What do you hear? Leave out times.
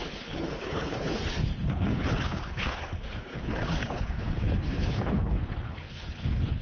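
Wind buffeting the microphone of a skier's head-mounted camera during a fast run, with the hiss and scrape of skis on hard, chopped-up snow surging with each turn.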